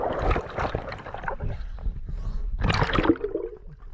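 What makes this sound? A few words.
water splash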